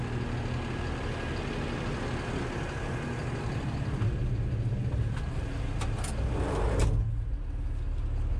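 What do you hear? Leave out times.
Yard truck's engine running steadily under way.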